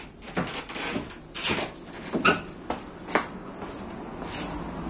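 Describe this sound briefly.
A person moving about and handling things off to the side: an irregular run of light knocks, clicks and short scrapes.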